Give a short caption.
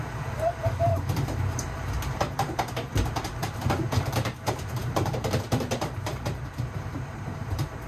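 Steady low rumble of a fishing boat's engine and hull.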